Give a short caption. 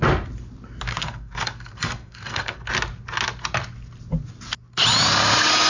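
Cordless drill running in three bursts.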